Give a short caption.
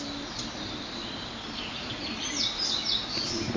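Eastern crowned warbler (Phylloscopus coronatus) singing.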